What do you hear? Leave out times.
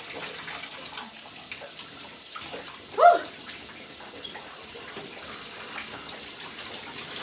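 Shower water running steadily, spraying onto a person and the stall as she washes.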